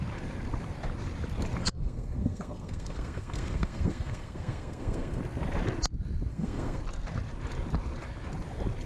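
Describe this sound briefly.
Heavy wind buffeting on a camera microphone while a mountain bike is ridden down a dirt trail, with scattered knocks and clicks throughout.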